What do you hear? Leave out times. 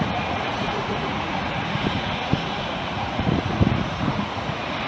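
Boeing 747 jet engines, a steady loud roar as the freighter rolls along the runway.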